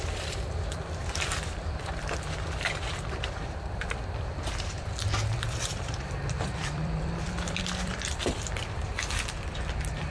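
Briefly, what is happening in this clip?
Scattered footsteps and small knocks from people walking about in the dark, over a low steady hum.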